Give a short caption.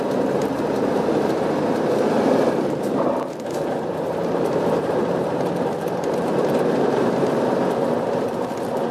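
Bus interior while driving.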